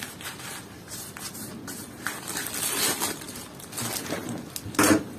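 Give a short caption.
Plastic wrapping crinkling and a fabric knife sheath rustling as a plastic-wrapped bowie knife is handled and drawn out of the sheath.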